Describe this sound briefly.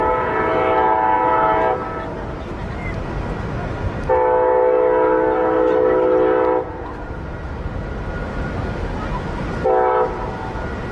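Locomotive multi-note air horn sounding the grade-crossing signal, long, long, short, long.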